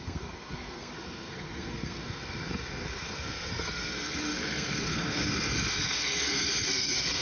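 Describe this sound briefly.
Double-deck electric passenger train approaching through an underground tunnel: a rumble and rushing hiss that grow steadily louder as the train nears the platform.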